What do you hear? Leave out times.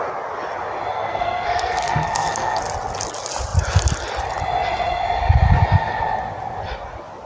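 Screams of an unseen creature in the woods.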